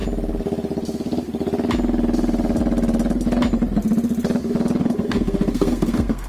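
Chopper-style motorcycle engine running at a steady speed as the bike rides up close and passes by. It grows louder about one and a half seconds in and drops off suddenly near the end as it goes past.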